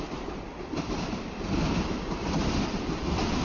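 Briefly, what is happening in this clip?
An electric Transilien multiple unit, a Z 50000 Francilien, approaches and runs in close on the near track.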